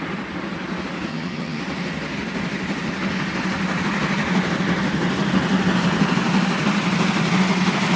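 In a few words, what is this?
steam train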